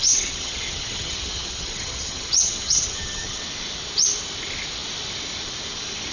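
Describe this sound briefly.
Forest ambience.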